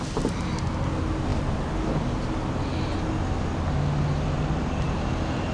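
Road traffic on a busy city street: cars idling and creeping past in a queue, a steady low engine hum. A knock about half a second in as a glass entrance door swings.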